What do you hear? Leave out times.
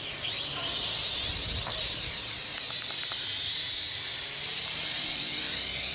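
Small toy quadcopter drone's motors and propellers whining in a high pitch while it hovers and manoeuvres low over the ground.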